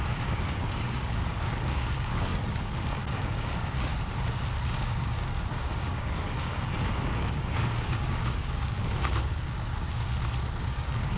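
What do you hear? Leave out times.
Wind rushing over the microphone of a bicycle ridden at speed: a steady, heavy low rumble with occasional faint clicks.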